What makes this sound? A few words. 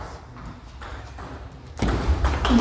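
table tennis ball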